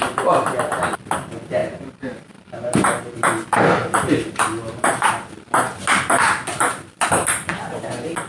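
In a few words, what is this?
ping-pong ball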